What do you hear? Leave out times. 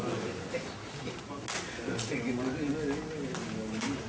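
Indistinct low voices talking in a hall.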